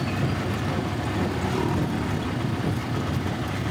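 Auto-rickshaw's small engine running steadily as it drives along a street, mixed with road and wind noise, heard from inside the open passenger cab.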